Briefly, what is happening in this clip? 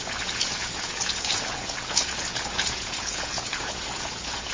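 Steady rainfall with many individual drops dripping close by, an even hiss.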